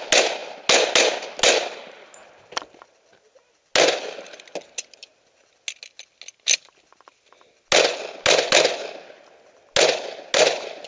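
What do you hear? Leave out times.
Handgun firing a rapid course of fire: about twenty sharp shots in quick pairs and short strings.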